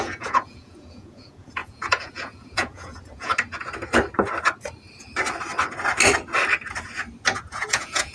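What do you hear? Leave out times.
Plastic cover panels of a Xerox WorkCentre 5855 photocopier being worked by hand, with scattered clicks, knocks and short scraping sounds as a panel is opened and eased loose.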